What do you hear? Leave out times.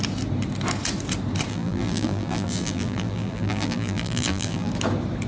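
Scattered small clicks and rustles of hands handling a cable and pressing black tape down onto the TV's metal back panel, over a steady low hum.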